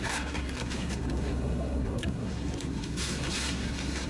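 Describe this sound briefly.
A person biting and chewing corn on the cob, with scattered clicks and scrapes from handling a styrofoam takeout container.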